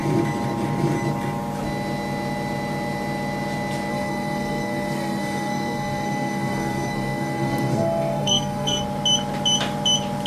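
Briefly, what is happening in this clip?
Up Mini 2 3D printer running: its motors whir over a steady fan hum as the final layer prints and the head moves clear.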